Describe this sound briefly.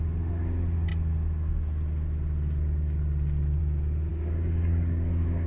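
Car engine heard from inside the cabin, a steady low drone as it pulls up a steep climb.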